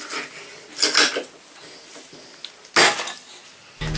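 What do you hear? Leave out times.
Metal tools and parts clinking and clattering on a workbench in irregular knocks.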